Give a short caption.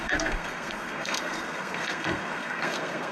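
Metal hand tool clicking and clanking against the gland end of a John Deere 650J's hydraulic lift cylinder as it is repacked.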